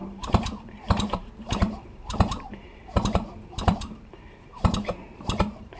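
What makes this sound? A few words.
moped engine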